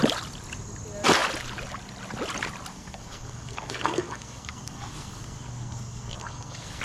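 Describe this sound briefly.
River water splashing and sloshing around a wading angler as a small brown trout is let go and the fly rod is worked.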